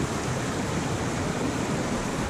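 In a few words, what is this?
rapids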